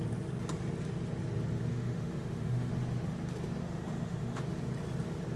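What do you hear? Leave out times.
Toyota FJ Cruiser's V6 engine running at low revs as the SUV crawls along a leaf-covered dirt trail.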